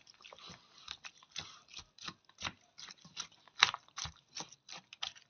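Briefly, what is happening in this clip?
Metal spoon stirring wet raw fish and chopped vegetables in a plastic container: irregular soft wet clicks and squelches.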